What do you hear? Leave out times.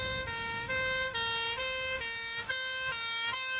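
Vehicles approach and pass with rising engine and road noise.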